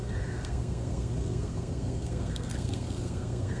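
Steady sizzling and burner noise from a propane Blackstone flat-top griddle with food cooking on it, under a constant low hum, with a few faint clicks.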